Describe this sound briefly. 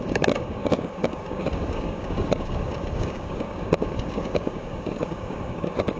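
Steady wind and road noise from a camera mounted on a road racing bicycle riding at race speed in a pack, with scattered sharp clicks and knocks.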